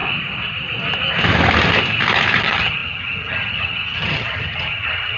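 A wet bird shakes and flutters its feathers after bathing: a short burst of rapid rattling flutter about one and a half seconds in, lasting about a second, over a steady high-pitched drone.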